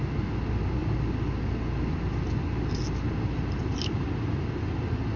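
Steady low hum inside a car's cabin, the car running. Two light clicks about three and four seconds in, quarters touching in the hand.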